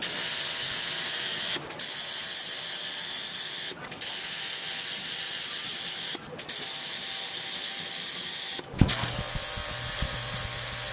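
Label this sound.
TIG welder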